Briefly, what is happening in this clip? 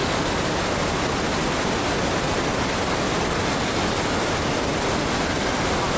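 Steady, even hiss of background noise with no distinct sounds standing out.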